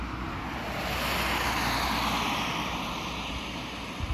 Soundscapes > Urban
auto17 copy
traffic, car, vehicle